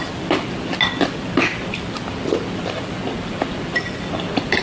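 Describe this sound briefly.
Close-up eating sounds: chewing and mouth clicks while eating bakso aci (chewy tapioca meatballs) in broth, with a few light clinks of a metal spoon against the ceramic bowl.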